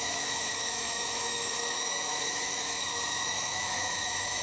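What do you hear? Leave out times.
Revell White Wolf RC helicopter's electric motor and rotor running, a steady high whine as it lifts off and hovers.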